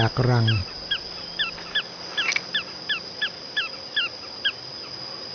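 Small pratincole calling: a run of short, sharp notes, each sliding downward, about three a second, that stops near the end. These are the loud calls given in flight to draw an intruder away from the nest.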